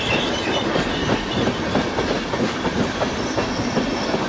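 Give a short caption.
Passenger coaches of an electric-hauled express train rolling past, wheels clattering rapidly and steadily over rail joints and points.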